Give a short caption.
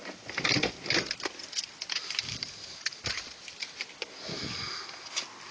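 A bunch of keys jangling amid scattered small clicks and handling knocks.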